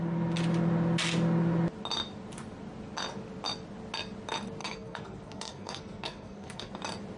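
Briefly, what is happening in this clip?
A few clicks and knocks.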